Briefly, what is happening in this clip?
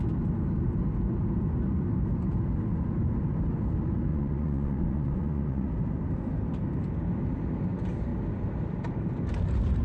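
Boeing 737 MAX cabin noise on final approach: a steady rumble of engines and airflow.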